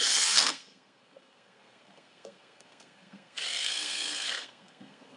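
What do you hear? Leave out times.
Cordless drill/driver running in three short bursts, driving a steering wheel's mounting screws all the way down into the hub spacer.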